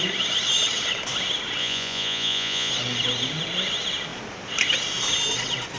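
Electric motors of a robotic head whining as the neck tilts and the eyes move: a high chirping whine that darts up and down in pitch in quick glides over a low motor hum. It stops briefly about two-thirds of the way through, then starts again.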